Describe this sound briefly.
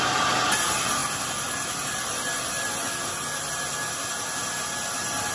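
Large vertical band sawmill running and ripping a coconut-wood slab, a steady whine and rasp of the blade through the wood.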